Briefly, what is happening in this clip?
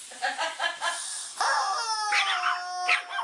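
A puppy yapping in short, sharp, high barks.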